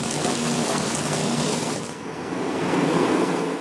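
Wood-pellet biomass furnace machinery running: a steady, loud mechanical rush from the pellet feed auger and blower. About two seconds in it turns lower and duller.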